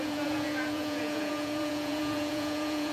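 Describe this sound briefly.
CNC router spindle running at speed with a steady high whine while its bit carves a relief pattern into a solid wood door panel.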